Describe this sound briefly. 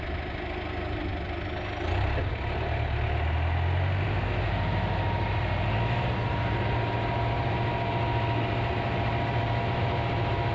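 Heavy diesel engine of a construction machine running steadily at idle.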